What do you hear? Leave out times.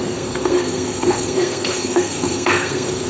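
Sliced onions sizzling in a frying pan over a steady low hum, with a metal spoon tapping and clinking several times.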